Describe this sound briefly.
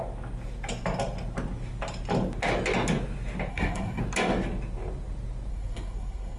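Plastic dryer feet being threaded into a dryer's sheet-metal base by hand and with slip-joint pliers: a run of short scrapes and clicks.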